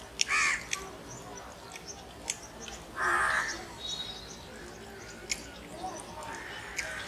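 A crow cawing twice, with scattered faint clicks of fingers mixing rice on a steel plate.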